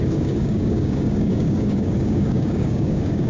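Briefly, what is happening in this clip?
Airbus A330-200 cabin noise during the landing rollout on a wet runway: a loud, steady rumble of the engines, airflow and wheels, heard inside the cabin.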